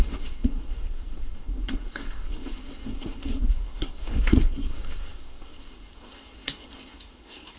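Hands rustling dry grapevine twigs and plant stems while working sprigs of rose hips and ornamental crabapples into a grapevine wreath, with light clicks and dull low knocks. The handling gets much quieter after about five seconds.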